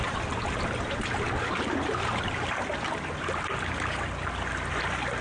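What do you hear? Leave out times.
Sprint kayak paddle blades splashing into the water, with many small sharp splashes over a low rumble.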